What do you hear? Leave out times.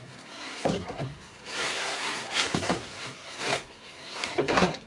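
An IDIDIT steering column being worked back and forth in the firewall opening.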